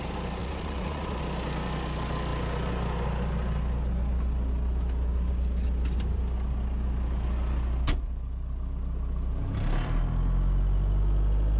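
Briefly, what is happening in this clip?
Reform Mounty 70 mountain tractor's diesel engine running steadily while mowing with a front disc mower.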